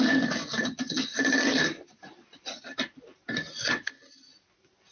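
Steel point of a pair of dividers scratching a rough circle into the end-grain face of a birch blank: two long scratching strokes, then fainter scrapes and one short stroke near the end.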